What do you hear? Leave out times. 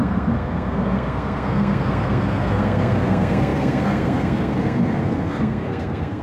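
Freightliner Class 70 diesel locomotive passing close by with a container train.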